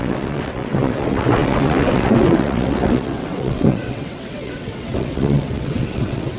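Thunder rumbling and dying down after a close strike, with a few more low claps about three and a half seconds in and near the end, over the steady hiss of heavy rain.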